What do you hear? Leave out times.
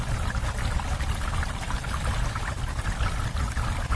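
A small, partly iced-over river flowing steadily: a continuous rush of running water with trickling, with no change or break.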